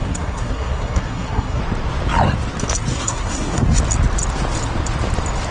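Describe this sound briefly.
Footsteps crunching through snow.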